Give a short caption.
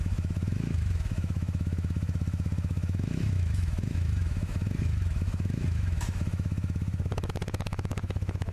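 TVS Apache RTR 200 4V's single-cylinder, four-valve 200 cc engine running through its stock twin-outlet muffler, idling with several short throttle blips.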